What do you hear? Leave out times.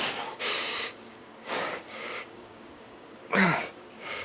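A man breathing hard while straining through a set of kneeling cable curls.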